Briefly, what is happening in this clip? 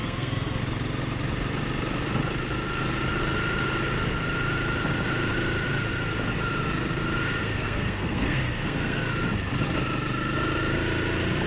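Honda CRF300L Rally's single-cylinder engine running steadily at low speed on a dirt road, its pitch rising and falling slightly with the throttle.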